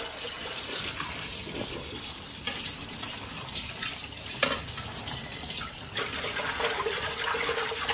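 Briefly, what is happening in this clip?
Fish curry cooking in a steel kadai: the liquid gravy bubbles and sizzles as a steel spatula stirs and scrapes the pan.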